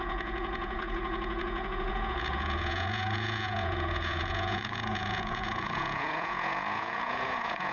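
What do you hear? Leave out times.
Suzuki GS500's parallel-twin engine idling.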